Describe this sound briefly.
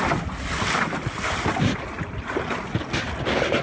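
Water washing and splashing along the hull of a 12-foot wooden Whitehall sailing skiff under way, with wind buffeting the microphone.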